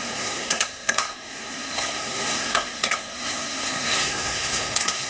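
Crumbled Italian sausage sizzling as it browns in a stainless steel pan, stirred with a metal slotted spoon that clinks sharply against the pan about seven times.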